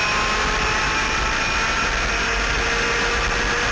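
Twin 100cc two-stroke engines of an enduro laydown kart running steadily at high revs down a straight, heard onboard with heavy wind rush over the microphone.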